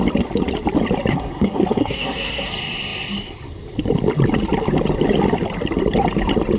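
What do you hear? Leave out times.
Scuba diver breathing through a regulator.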